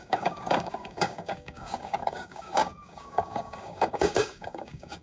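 Small plastic toy pieces clattering and knocking as they are pushed into a hard plastic playset case. Just after four seconds in, the case's plastic doors snap shut with two loud, sharp clicks.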